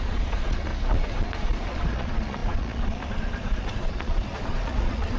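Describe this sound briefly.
A runner's footfalls.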